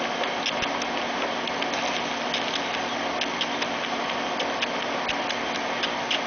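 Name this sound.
squirrel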